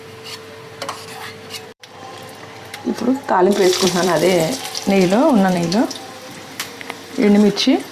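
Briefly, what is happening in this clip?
Cashews, and later dried red chillies, sizzling in hot oil in a steel kadai, with a steel slotted spoon stirring and scraping against the metal in several squealing passes.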